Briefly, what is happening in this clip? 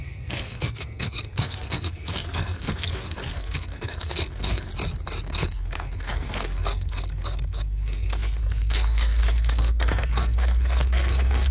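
Hand tool scraping and digging through loose gravelly soil.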